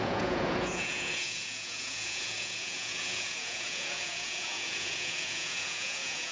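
Gas escaping from the opened valve of a small LPG cylinder: a loud, steady hiss that starts about half a second in.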